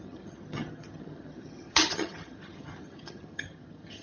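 Metal tools clinking as an adjustable wrench is lifted off a cassette lockring remover: a sharp double clink about two seconds in, with a faint knock before it and a couple of light ticks after.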